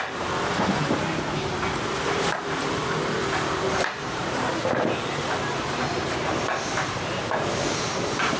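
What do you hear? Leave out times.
Knife chopping food on a cutting board.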